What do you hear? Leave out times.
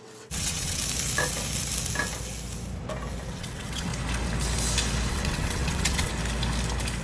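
Food frying in oil in a hot pan.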